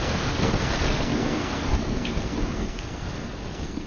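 Loud rumbling, hissing noise across the whole range, with faint, indistinct voices about halfway through.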